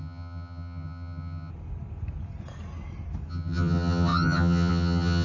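Motorboat engine running with a low rumble, then opening up sharply about three and a half seconds in as the boat accelerates. A brief high squeal sounds just after the surge.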